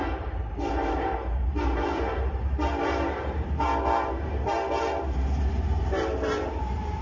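Diesel locomotive air horn sounding a string of short blasts, about one a second, over a low engine rumble, ending in a thinner held tone.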